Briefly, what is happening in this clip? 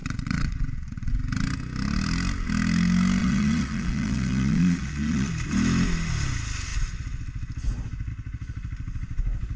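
ATV engine working through deep mud, its revs surging and falling repeatedly.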